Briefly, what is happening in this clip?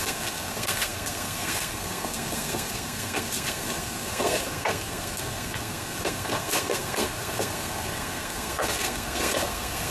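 Hand woodblock printing work at the block.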